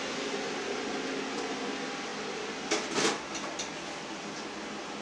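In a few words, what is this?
electric fan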